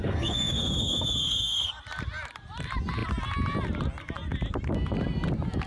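A whistle blown once in a long, steady, shrill note of about a second and a half, signalling the play dead. Shouting voices follow, over a low rumble of wind on the microphone.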